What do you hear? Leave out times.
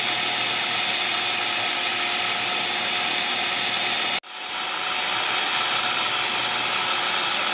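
Benchtop drill press running with a steady motor whine while a flat file is held against a piece spinning in its chuck.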